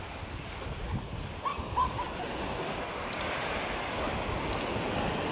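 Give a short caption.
Small surf breaking and washing up a sandy beach.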